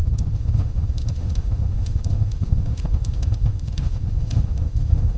Netzow, Templin, Deutschland - iron furnace at work
an old iron furnace heating up the room
(Sony PCM D50, Primo EM172)